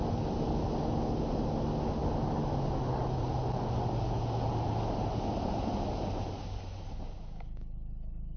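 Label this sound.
goose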